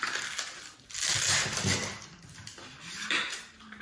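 Packaging rustling and crinkling as parts of the model are handled, with a sharp knock a little after three seconds in.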